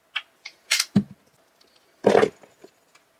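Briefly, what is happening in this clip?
Paper and plastic packaging rustling and crinkling in short bursts as items are handled and unwrapped.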